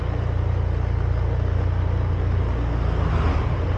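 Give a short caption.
Honda Beat scooter's single-cylinder four-stroke engine running steadily while riding along a street, with tyre and road noise.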